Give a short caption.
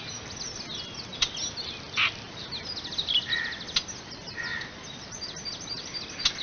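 Small birds chirping and twittering in quick runs of trills, over a steady high-pitched hiss.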